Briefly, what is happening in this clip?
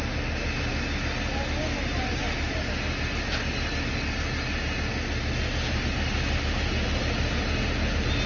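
A heavy vehicle engine running steadily under indistinct voices.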